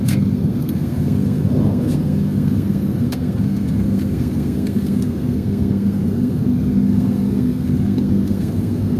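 A boat engine running steadily with a low hum, with a few faint clicks.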